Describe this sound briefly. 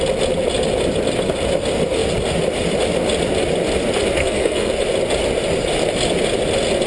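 Steam locomotive 33-037 running along the line, heard from close beside its wheels and rods: a loud, steady running noise with rushing air, with no clear exhaust beat.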